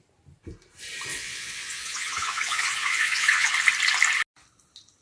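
Water running from a bathroom sink tap into the basin, starting about half a second in just after a short knock as the tap handle is turned. It grows louder and stops suddenly near the end.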